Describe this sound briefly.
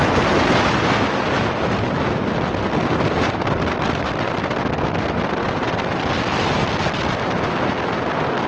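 Loud, steady wind rush buffeting the microphone on a moving motorcycle at road speed, masking the engine and tyre noise beneath it.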